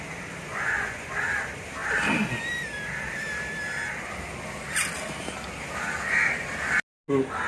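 Crows cawing faintly several times. A thin steady whistled note is heard for about a second and a half near the middle, and there is a sharp click about five seconds in.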